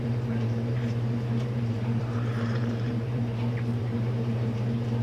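Steady low electrical hum of a running kitchen appliance, with a faint gently pulsing overtone.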